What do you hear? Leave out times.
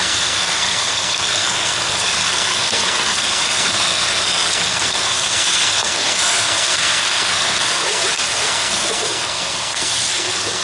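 Garlic cloves and ground spices frying in hot oil in a large aluminium pot, a steady sizzling hiss, with a few light knocks of a wooden spoon as the spices are stirred in.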